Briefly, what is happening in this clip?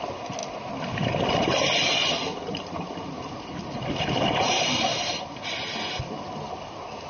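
Scuba diver breathing through an open-circuit regulator underwater.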